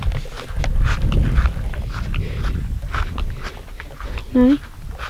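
Rustling and knocking from someone moving about on grass, with one short pitched call, rising slightly, about four and a half seconds in.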